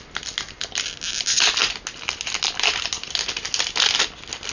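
Wrapper of a trading card pack crinkling as it is torn open by hand, in irregular bursts, the loudest a little under one and a half seconds in.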